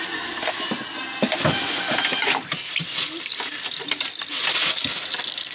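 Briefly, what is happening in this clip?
Wine pouring from the push-tap of a bag-in-box into a small glass, with sharp clicks and knocks from the tap and glass being handled.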